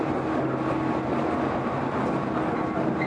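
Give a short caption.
JR 115 series electric train running at a steady speed, heard from inside the car: even rolling and rail noise with a steady hum from the traction motors.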